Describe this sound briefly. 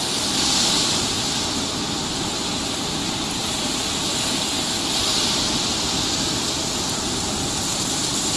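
Ocean surf.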